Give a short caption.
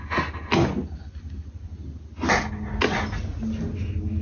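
A large dog panting and snuffling close to the microphone in short breathy puffs.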